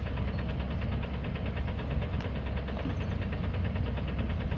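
Hino dump truck's diesel engine running steadily under load, an even rhythmic rumble as the truck creeps forward up a slippery dirt slope.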